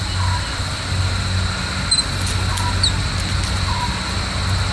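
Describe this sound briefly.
Insects chirring in a steady high-pitched drone in woodland.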